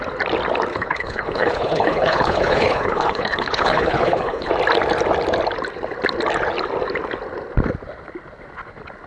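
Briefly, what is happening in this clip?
Fast-flowing river water rushing around a camera at the surface.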